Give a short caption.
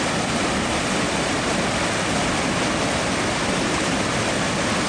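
Mountain stream swollen with snowmelt and rain, rushing over boulders and through rapids: a loud, steady wash of water.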